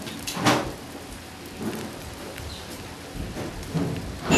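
Charcoal fire in an irori hearth crackling with a steady hiss, iwana grilling on skewers around it, with a few sharper snaps, the loudest near the end.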